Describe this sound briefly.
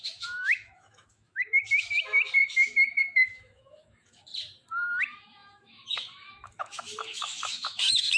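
Rose-ringed (Indian ringneck) parakeets calling.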